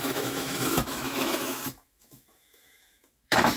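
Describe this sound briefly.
Packing tape on a cardboard shipping box being slit with a small blade, a rasping buzz in several separate strokes.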